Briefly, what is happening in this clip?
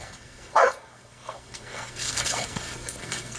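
English bulldog puppy barking in short, separate barks.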